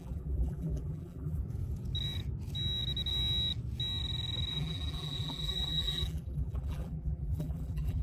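Handheld metal-detecting pinpointer giving a steady high-pitched buzz in three stretches, the last about two seconds long, signalling a metal target close in the soil.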